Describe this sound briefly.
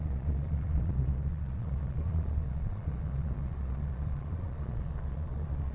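Motorbike ride: steady engine and road rumble with wind buffeting the microphone.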